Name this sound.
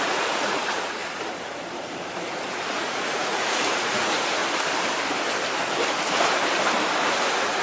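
wind and waves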